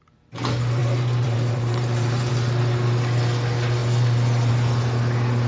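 Electric garage door opener running steadily as it raises a sectional garage door: a steady low motor hum that starts about half a second in.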